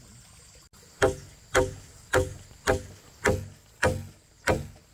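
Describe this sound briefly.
Hammer driving a steel nail into a wooden log.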